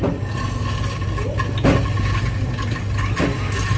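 Peeled hard-boiled eggs are set one at a time into hot oil in a frying pan, which sizzles softly, with a few light knocks as they go in.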